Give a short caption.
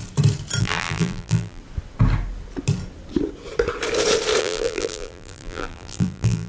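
A paper or foil seal being torn and crinkled as it is pulled from a tin canister, in two long rustling stretches. Between them come knocks and clinks of the tin and its lid.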